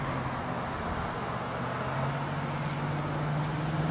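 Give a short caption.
A motor vehicle's engine running with a steady low drone over traffic noise.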